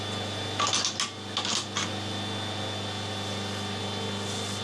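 Metal parts clinking in short bursts, about half a second in, again a moment later and once near the end, as steel spacers and a nut are handled onto a lathe mandrel. A steady low machine hum runs underneath.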